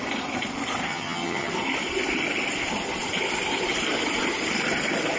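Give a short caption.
Walk-behind concrete floor grinder running steadily as a steady rushing noise while it grinds an old yellow line-marking off the floor.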